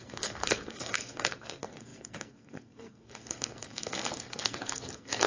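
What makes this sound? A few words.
foil wrapper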